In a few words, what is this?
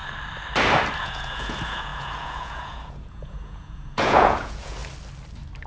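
gunshot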